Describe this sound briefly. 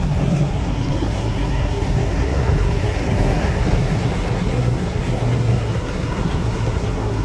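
Heavy diesel engines running steadily: a truck-mounted crane's engine as it holds a suspended container.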